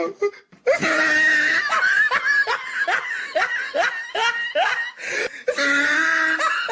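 Loud, hearty laughter: a quick run of short rising 'ha' bursts, about three a second, breaking off briefly about five seconds in, then going on with a longer held note.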